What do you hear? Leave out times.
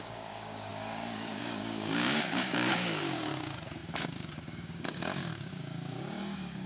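Suzuki LTR 450 sport quad's single-cylinder four-stroke engine revving up and down as it is ridden hard, its pitch rising and falling with the throttle.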